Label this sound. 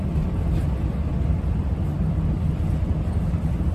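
bus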